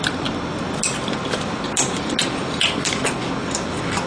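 Close-miked chewing: a run of short, sharp, irregular mouth clicks and smacks.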